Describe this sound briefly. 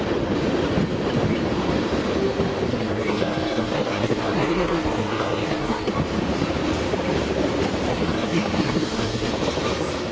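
Freight train of tank cars rolling past: a steady rumble of steel wheels on the rails, with the clack of wheels over rail joints.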